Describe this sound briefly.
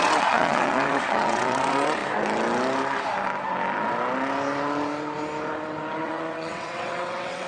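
BMW E30 drift car's engine revving hard, its pitch climbing and dropping again and again as the car slides sideways, with tyres squealing against the tarmac.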